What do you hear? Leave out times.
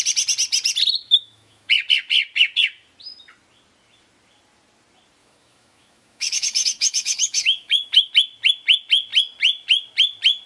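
Lesser green leafbird (cucak ijo mini) singing in phrases. Each phrase opens with a short harsh buzzy burst.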